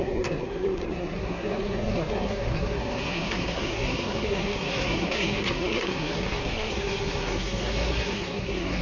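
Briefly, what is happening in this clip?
Self-propelled forage harvester running loud and steady while chopping maize for silage.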